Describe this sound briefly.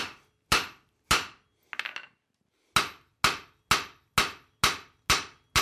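Rounding hammer striking red-hot iron on an anvil face, spreading the ladle's bowl into a flat round disc. Each blow is a sharp metallic strike with a brief ring.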